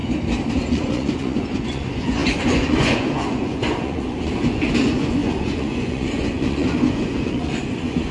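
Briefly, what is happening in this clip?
Broad-gauge freight train of tank cars rolling past: steel wheels clacking over the rail joints over a steady low rumble.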